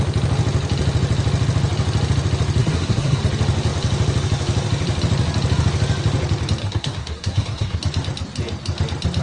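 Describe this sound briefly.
Honda Cub-type motorcycle's small single-cylinder four-stroke engine idling steadily while its carburetor is adjusted for an even idle.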